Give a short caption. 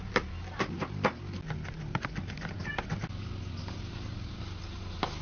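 Chef's knife dicing red onion on a bamboo cutting board.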